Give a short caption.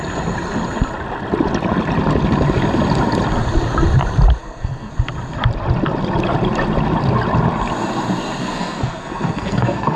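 Scuba diver breathing through a regulator underwater.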